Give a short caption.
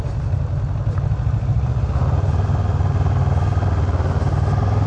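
Kawasaki Ninja 650R's parallel-twin engine running under way on a gravel road, with a steady rush of road noise.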